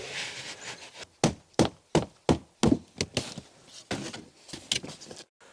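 Wooden knocks as the curved ribs are driven and tapped into place inside a birch bark canoe: about six hard knocks at roughly three a second, then several lighter, uneven taps.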